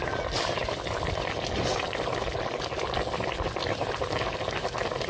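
Chicken boiling in its own juices and a little water in an uncovered clay karahi: a steady bubbling hiss with many small pops. It is being cooked open so the water boils off.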